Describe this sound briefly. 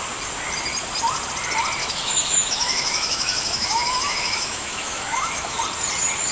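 Nature ambience of many overlapping short bird chirps and calls.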